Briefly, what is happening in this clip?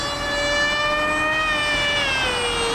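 Electric motor and propeller of a Z84 RC flying wing whining in flight.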